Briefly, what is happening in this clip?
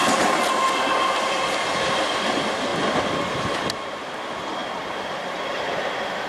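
Electric multiple-unit passenger train running past close by: rumbling wheel and rail noise with clatter and a faint steady squeal of the wheels.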